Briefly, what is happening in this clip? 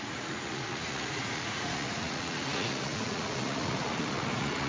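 DT1 U-Bahn metro train pulling out of a station and accelerating away. Its running noise grows steadily louder, with a low hum rising in pitch as it gathers speed.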